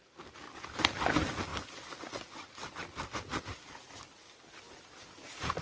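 Woven plastic sacks being handled: rustling, crinkling and flapping as one is shaken out and dropped and another is tied shut. It is loudest in a burst about a second in, and again near the end.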